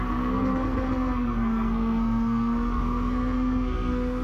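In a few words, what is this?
car burnout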